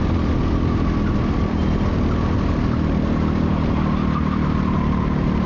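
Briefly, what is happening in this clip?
Racing go-kart engines running steadily at speed, with a thin whining tone above them.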